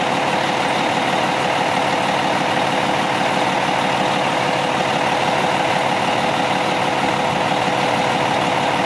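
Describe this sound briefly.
Parked fire truck's engine idling steadily, an even mechanical hum with a faint steady whine.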